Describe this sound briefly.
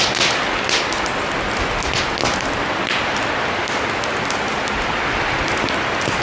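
Campfire of burning wood crackling in a stone fire ring: sharp irregular pops and snaps, some single and some in quick clusters, over a steady hiss.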